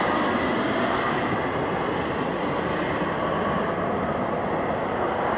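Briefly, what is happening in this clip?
Dassault Falcon 900 business jet's three turbofan engines on final approach, a steady jet noise that gradually fades as the aircraft flies away.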